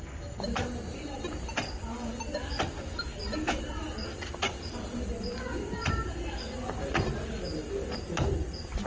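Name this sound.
pickaxe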